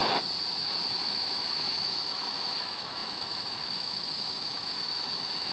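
Blowtorch flame hissing steadily, with a steady high-pitched whine underneath.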